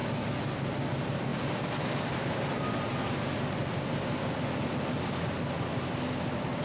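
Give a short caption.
The bulk freighter Federal Kumano's engine running with a steady low hum as the ship passes slowly close by, mixed with wind noise on the microphone.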